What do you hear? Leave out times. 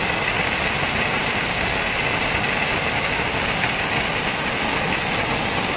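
Small waterfall splashing down over boulders into a rocky stream: a steady rush of falling water.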